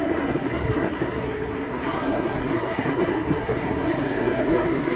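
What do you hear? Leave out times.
Steady running noise of a vehicle travelling along a paved road: tyre and wind rumble with a constant hum.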